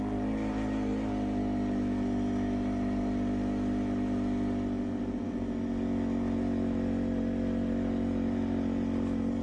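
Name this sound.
ATV engine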